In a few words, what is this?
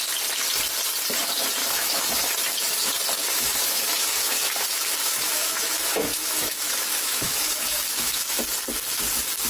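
frying onions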